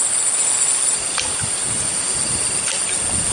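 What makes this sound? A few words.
insects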